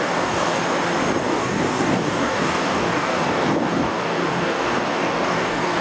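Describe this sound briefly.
Taiwan Railways DR1000-series diesel railcars running past, engines and wheels on the rails.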